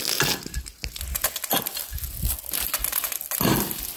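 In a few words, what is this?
crinkling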